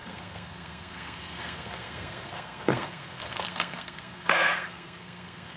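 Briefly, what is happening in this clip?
Cast iron fabrication squares knocking and clinking as they are handled and set down on a wooden workbench among cardboard boxes.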